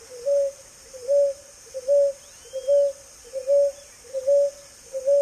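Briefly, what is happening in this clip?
Ruddy ground-dove (Columbina talpacoti) cooing.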